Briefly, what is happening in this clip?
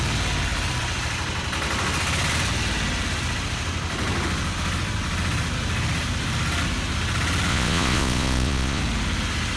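Hand-cranked auto rickshaw engine idling loud and steady.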